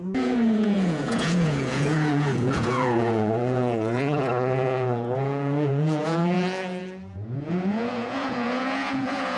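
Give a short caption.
Rally car engines revving hard through tarmac corners, three cars one after another.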